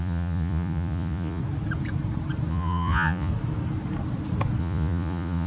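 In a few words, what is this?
monkey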